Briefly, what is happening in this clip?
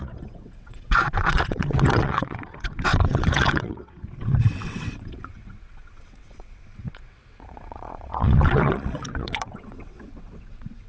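Diver breathing through a regulator underwater.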